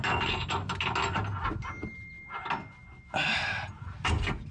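Metal clanks and knocks of tools and car parts being worked while a subframe bushing is fitted: a quick run of clinks and knocks, a short hiss about three seconds in, and one loud knock near the end.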